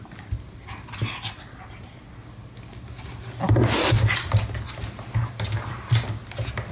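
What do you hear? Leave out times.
Shih tzu puppy play-fighting with a person's hand.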